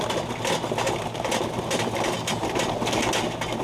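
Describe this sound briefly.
Charcoal briquettes being poured out, a dense rattling clatter of pieces tumbling against each other.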